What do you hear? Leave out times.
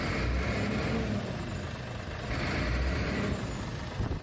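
Scania R tractor unit's engine idling steadily.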